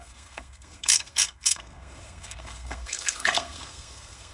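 A few sharp tool clicks at the oil drain plug of a 1.9 litre turbo diesel's sump as it is loosened, with a faint trickle building. Near the end, warm engine oil suddenly starts pouring from the drain hole into a bucket with a steady splashing.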